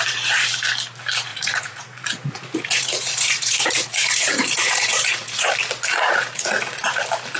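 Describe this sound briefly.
Cardboard blaster box and foil wrappers of 2020 Bowman baseball card packs being handled and torn open: irregular crinkling, rustling and ripping in bursts.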